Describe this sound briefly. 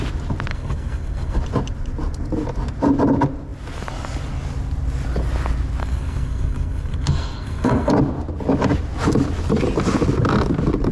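Handling noise from hands and clothing working around a car door with a plastic trim tool.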